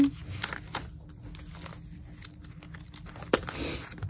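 Paper and sticker sheets rustling and crinkling as they are leafed through, in short scattered rustles and light ticks, with a louder rustle about three and a half seconds in.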